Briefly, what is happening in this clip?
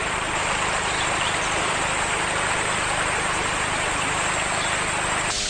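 Shallow river water running steadily, an even rushing hiss with no break.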